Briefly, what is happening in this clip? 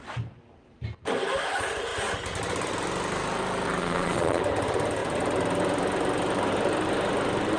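A few clicks and knocks.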